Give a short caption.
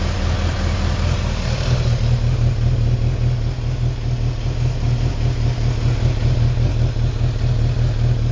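Kawasaki GPZ900R's inline-four engine idling steadily through an aftermarket Tsukigi exhaust.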